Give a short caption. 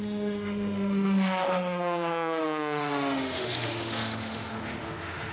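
MXS aerobatic monoplane's piston engine and propeller at high power.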